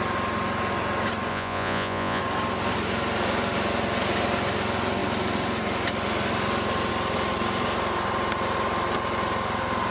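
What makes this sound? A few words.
tractor engine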